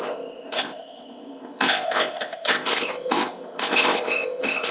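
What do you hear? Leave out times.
1976 Williams Aztec electromechanical pinball machine in play: bursts of relay, solenoid and score-reel clatter, each set ringing short bell-like chime tones as the ball scores.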